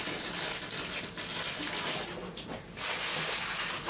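Plastic bag rustling and crinkling with small knocks of things being handled, louder for about a second near the end.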